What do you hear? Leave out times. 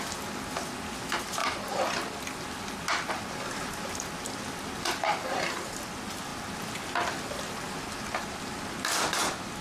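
Stirring in a large pot of vegetable curry, with irregular knocks and scrapes of the utensil against the pot over a steady sizzle.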